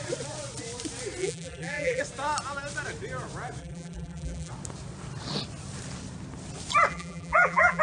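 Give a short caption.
Hunting dogs barking.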